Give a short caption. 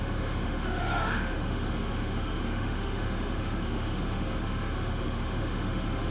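Truck engine idling, heard from inside the cab under the dashboard as a steady low hum.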